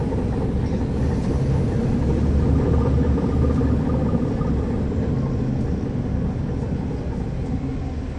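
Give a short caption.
Caterpillar C13 ACERT inline-six diesel of a 2009 NABI 40-SFW transit bus, heard from the rear seats as the bus drives along.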